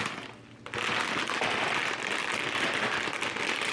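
Plastic bag of frozen broccoli florets crinkling and crackling as it is squeezed and handled, with many small clicks; it starts about a second in after a short quiet moment.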